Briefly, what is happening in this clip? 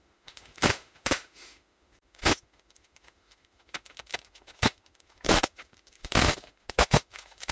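Adhesive tape being pulled off the roll and wrapped around a broken plastic alarm clock: irregular ripping and crackling with sharp clicks and knocks of the plastic casing being handled.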